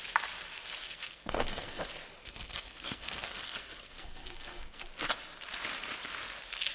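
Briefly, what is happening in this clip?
Gym chalk mixed with glitter and sequins being crushed and crumbled by hand: continuous powdery, crunchy crumbling.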